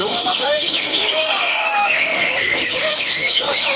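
Many caged songbirds singing at once in a dense, continuous chatter of chirps and trills, a green leafbird (cucak hijau) among them, with people's voices underneath.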